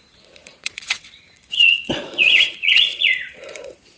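A bird calling: a run of short, quick chirping notes that slide in pitch, starting a little under halfway in. It is preceded by a few sharp clicks, with soft rustling beneath.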